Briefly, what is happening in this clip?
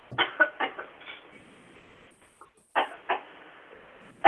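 A person coughing repeatedly in several short bouts, heard through a narrow telephone-quality call line.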